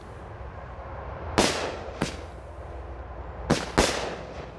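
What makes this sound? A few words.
firework cake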